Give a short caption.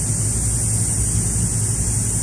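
Steady low hum under a steady high-pitched hiss, with no distinct events.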